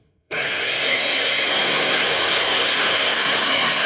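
12-inch Bosch sliding miter saw starting abruptly about half a second in, its motor running loud and steady. About a second later the blade cuts through a spruce-pine-fir 1x4 board at a 45-degree miter, adding a harsher, higher sound.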